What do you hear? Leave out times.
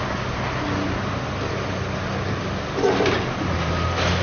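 Caterpillar hydraulic excavator's diesel engine running steadily while its demolition attachment tears into a brick building, with bricks and rubble knocking and crashing down.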